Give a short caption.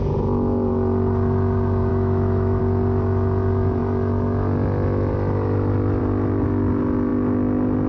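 Benelli 752S parallel-twin engine with its silencer removed, pulling hard under a rider.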